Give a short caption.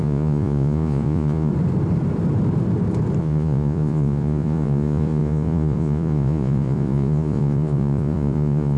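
Airbus A330-200 cabin noise on final approach with flaps extended: engines and airflow in a steady, deep rumble that stays even throughout.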